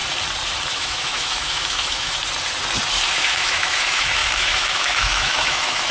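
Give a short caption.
Puffer fish heads and pieces of puffer fish flesh sizzling in a hot wok with vegetables, a steady frying hiss.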